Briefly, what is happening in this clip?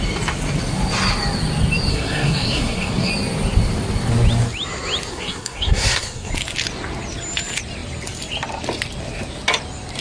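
Birds chirping in the background, with a few light clicks and a knock from kitchen utensils being handled.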